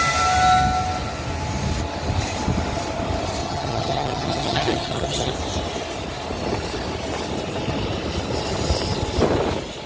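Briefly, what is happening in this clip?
Single WAP-4 electric locomotive running past on the track with no coaches.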